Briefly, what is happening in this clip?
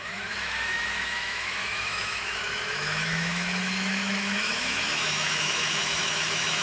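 Traxxas TRX-4's Titan 550 brushed motor driving the freshly greased transmission and portal axles with the wheels off the ground: a test run after portal-axle maintenance.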